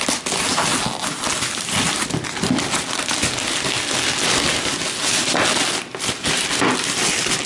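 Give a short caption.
A black plastic mailer bag and white foam packing sheets crinkling and rustling as hands pull them open and lift them away.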